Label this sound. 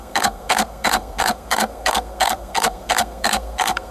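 camera shutter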